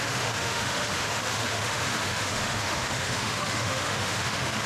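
Small mountain stream rushing and splashing over rocks, loud and steady, with a plastic bottle held in the flow to fill it.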